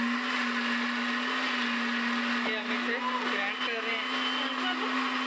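Electric countertop blender running loudly and steadily, grinding yogurt and browned fried onions into a paste.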